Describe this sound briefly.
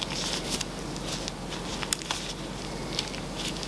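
Small scattered clicks and rustles of nitrile-gloved hands flexing and peeling a silicone mold off set cold process soap embeds, over a low steady room hum.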